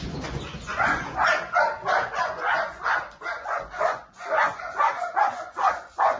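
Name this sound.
dog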